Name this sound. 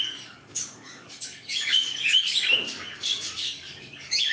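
cockatiel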